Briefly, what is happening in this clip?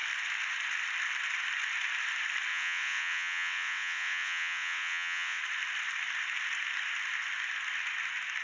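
Large audience applauding.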